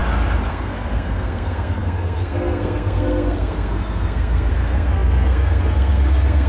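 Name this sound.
freight train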